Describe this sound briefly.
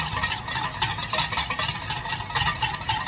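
Metal balloon whisk beating an egg yolk into strained Thai tea milk in a ceramic bowl.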